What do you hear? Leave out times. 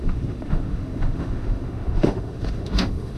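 A van engine idling steadily, with a few knocks and scrapes of cardboard boxes being carried and handled.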